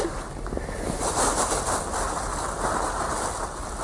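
A groundbait ball plops into the river right at the start, then rustling of waterproof clothing and dry grass as a person bends down at the bank, louder from about a second in.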